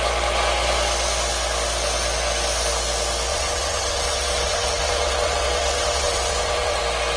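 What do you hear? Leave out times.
Small benchtop belt grinder with an 80-grit belt switching on and running steadily, its motor humming under the rasp of a workpiece held against the moving belt.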